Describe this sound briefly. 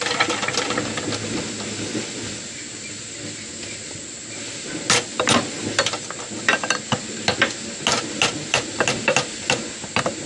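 Wrench clinking on bolts of a mud-caked walking tractor's housing.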